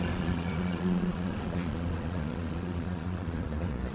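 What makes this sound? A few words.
train horn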